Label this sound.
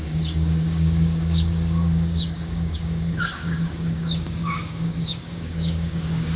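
bird, car engine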